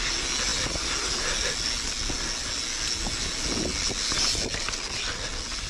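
Steady wind noise on a handlebar- or chest-mounted action camera's microphone as a mountain bike rolls fast down a dirt trail, mixed with the tyres running over loose dirt and small stones. A few small knocks from the bike come through around the middle.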